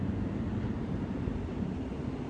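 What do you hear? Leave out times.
A fire engine's diesel engine running as the truck drives through street traffic.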